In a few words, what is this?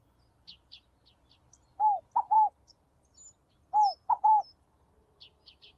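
dove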